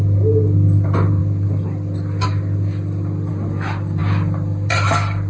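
A few light clinks and knocks over a steady low hum, the loudest clatter about four and a half seconds in.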